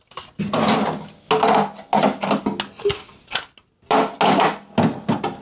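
Plastic money tray of a Royal 140DX cash register knocking and clattering as it is handled and set into the cash drawer: a string of irregular knocks and clicks, several of them close together.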